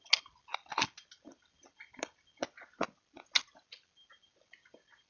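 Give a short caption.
Close-miked eating of corn on the cob and raw cucumber slices: a steady run of irregular crisp bites, crunches and wet chewing clicks.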